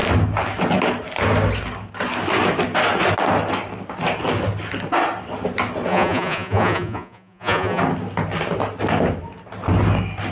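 Corrugated cardboard and packing tape being cut with scissors and torn off a parcel by hand: irregular ripping and rustling strokes, with a short pause about seven seconds in.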